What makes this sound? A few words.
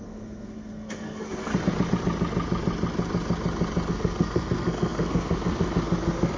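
car engine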